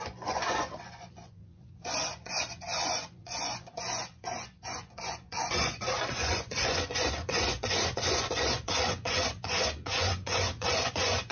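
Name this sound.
metal scraping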